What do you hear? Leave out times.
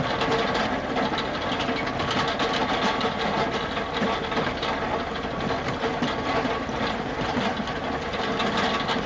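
Close up, the steel discs and frame of a Strumyk 2.4 disc harrow rattling and clattering as they cut through stubble behind the running Ursus C-392 diesel tractor.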